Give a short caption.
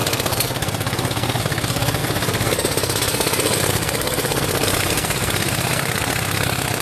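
Road maintenance truck's machinery running loudly and steadily, a dense mechanical din over a low engine drone.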